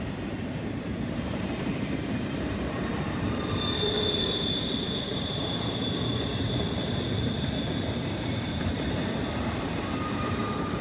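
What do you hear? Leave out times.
Double-stack intermodal container cars rolling past in a steady loud rumble of steel wheels on rail.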